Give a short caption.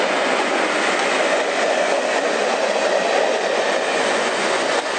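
Train of passenger coaches rolling slowly past at close range, a steady rumble and hiss of wheels on rail.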